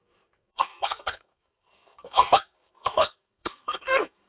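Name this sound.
cough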